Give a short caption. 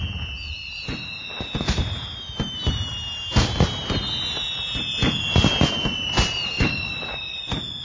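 Fireworks going off: repeated sharp bangs and crackling pops over a low rumble.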